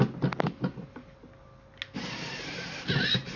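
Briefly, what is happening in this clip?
LEGO Mindstorms EV3 biped robot walking.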